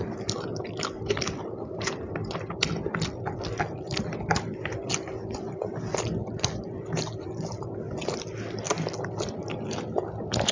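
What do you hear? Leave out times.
Close-miked chewing of a mouthful of rice and mutton curry, full of wet mouth and lip clicks, with fingers mixing rice on a banana leaf. A faint steady hum runs underneath.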